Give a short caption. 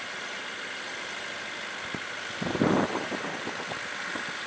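Wismar railcar's engine running steadily at low revs as the railcar moves slowly and stands.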